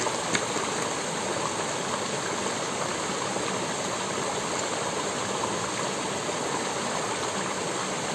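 A small rocky stream running over a low cascade into a pool: a steady rush of splashing water.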